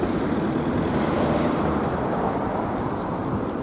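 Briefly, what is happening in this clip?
Steady street traffic noise, the hum of cars on a roundabout.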